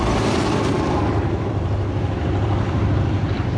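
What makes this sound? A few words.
steam train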